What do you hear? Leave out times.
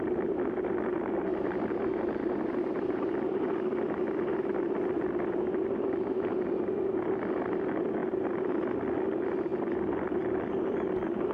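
Vehicle engine running at a steady, unchanging speed while driving along a dirt track, with road and wind noise.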